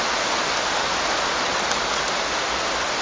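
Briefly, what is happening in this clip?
Steady rain falling: an even hiss with many scattered sharp drop ticks, and a faint low rumble that swells and fades underneath at times.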